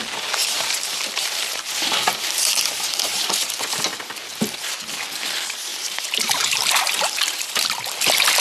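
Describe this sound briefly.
Water splashing and dripping, mixed with scattered sharp knocks and clicks.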